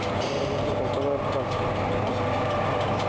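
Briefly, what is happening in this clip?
Tea-bag packing machine running, a steady mechanical clatter with repeated clicks from its moving parts.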